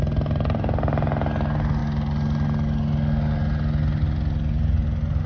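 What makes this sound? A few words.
helicopter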